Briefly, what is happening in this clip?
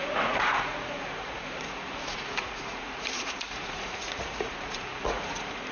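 Sheets of paper knocked square on a desk and handled at a two-hole desk hole punch: a string of sharp thuds and clacks.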